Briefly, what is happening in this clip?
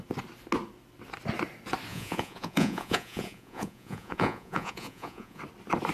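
Handling noises as a tool kit's case is opened: scattered sharp clicks and knocks.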